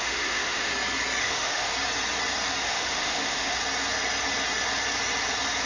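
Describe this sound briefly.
Handheld hot-air dryer blowing steadily as it dries wet paint on wooden craft cutouts.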